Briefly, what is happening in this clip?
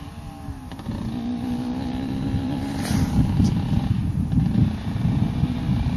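Two-stroke single-cylinder engine of a Honda CR125 motocross bike running hard across a field.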